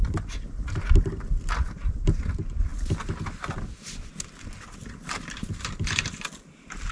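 Irregular crunches and scrapes as a stick pokes at a disposable aluminium-foil grill set on the snow and boots shift in the snow, with a low rumble over the first few seconds.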